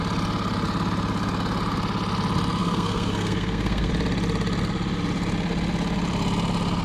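Boat's outboard motor running steadily at trolling speed, a constant low engine drone with no change in pitch.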